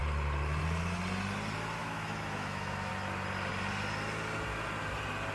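A John Deere 8100 tractor's diesel engine runs on the silage clamp, where the tractor does the compacting. Its pitch rises over the first two seconds, then holds steady.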